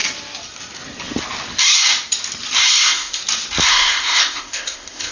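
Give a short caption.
Tennis racket being strung on a stringing machine.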